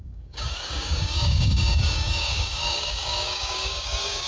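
Bauer 4-volt cordless screwdriver's small electric motor starting abruptly about half a second in and then running steadily with a whine that rises slightly in pitch, backing a screw out of a wooden deck board.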